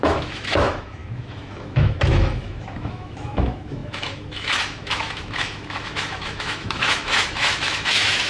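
A few knocks as a hot baking dish is set down on a wooden board, then aluminium foil crinkling and rustling from about three and a half seconds in as it is peeled off the dish.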